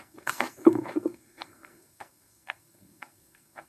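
Close-miked chewing of red chalk with yellow clay: a burst of crunches and wet mouth clicks in the first second and a half, loudest about a second in, then single soft clicks about every half second.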